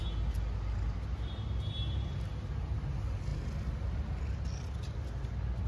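A tabby kitten gives two short, high-pitched meows, one right at the start and one about two seconds in, over a steady low rumble.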